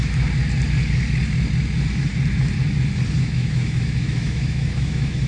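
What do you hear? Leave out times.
Steady low rumble that does not change.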